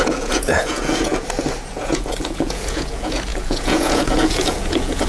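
Plastic housing parts and the brushless motor of a cordless impact wrench being handled and pulled apart by hand: irregular clicks, knocks and scraping.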